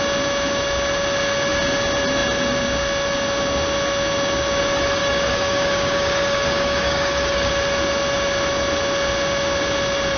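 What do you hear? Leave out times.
Steady whine of an AXN Floater-Jet FPV plane's brushless electric motor and propeller, heard from its onboard camera.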